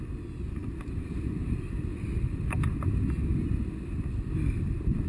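Wind rumbling and buffeting on the camera microphone from the airflow of a tandem paraglider in flight, with one sharp click about three seconds in.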